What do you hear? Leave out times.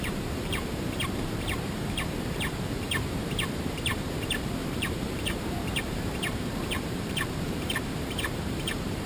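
Secretary bird chick peeping while being fed.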